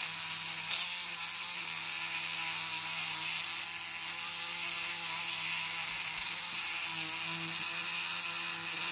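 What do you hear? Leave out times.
Rotary tool on a flexible shaft running steadily, its small wire wheel scrubbing the old paint off a diecast metal toy truck cab.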